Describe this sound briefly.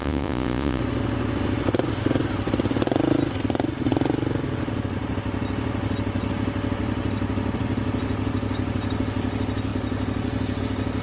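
Motorcycle engine running steadily at idle.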